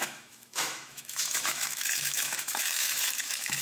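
Packaging wrapper crinkling and rustling as a small wrapped stationery package is handled and opened. There are two brief rustles at first, then steady crackling from a little over a second in.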